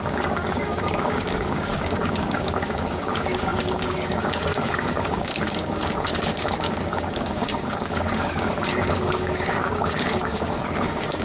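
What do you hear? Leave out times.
Thick tamarind fish curry boiling hard in an open pan, a steady bubbling with many small pops.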